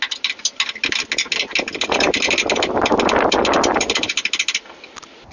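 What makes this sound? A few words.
paint scraping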